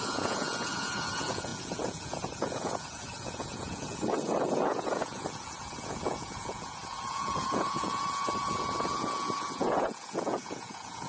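Ecomobl ET electric skateboard's motors whining under way, the pitch rising and falling with speed, over the hiss of its wheels on wet asphalt and frequent short knocks and rumbles.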